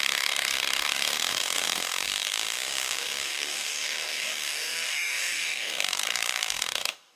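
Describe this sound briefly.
1973 Fox 29 glow-plug model engine turning a 9x6 propeller with no muffler, running very loud at high rpm with its pitch wavering.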